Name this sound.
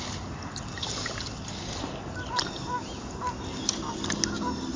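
engine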